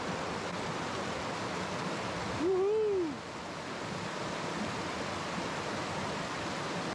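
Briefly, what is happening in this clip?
Mountain river rushing steadily at a wading crossing.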